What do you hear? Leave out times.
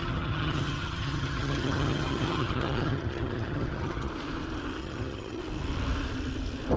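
Wind buffeting the microphone over a steady rumble, broken by frequent short knocks and rattles.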